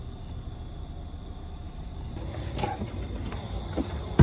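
A cooler being handled: a light click, then two loud knocks close together near the end, over a low steady hum.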